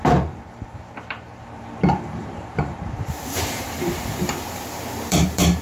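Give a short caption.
Two short hisses of spray lubricant squirted through a straw onto a rusted threaded hex fitting in a metal lamp base.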